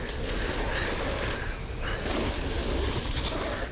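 Wind rushing over the microphone and knobby tyres rumbling on a dirt trail as a downhill mountain bike descends at speed, with scattered clicks and rattles from the bike.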